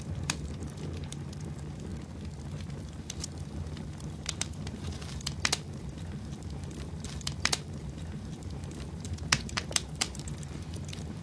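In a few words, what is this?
clicks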